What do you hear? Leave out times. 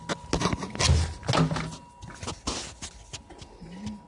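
Handling noise.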